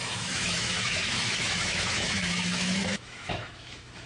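Kitchen faucet running into a stainless steel sink while hands are washed under the stream. The water is shut off abruptly about three seconds in.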